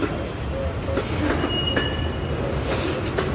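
Freight train's boxcars rolling past: a steady wheel-on-rail rumble with clicks from the wheels, and brief high wheel squeals about halfway through.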